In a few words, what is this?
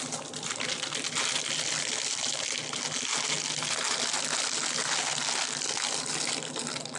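plastic wrapper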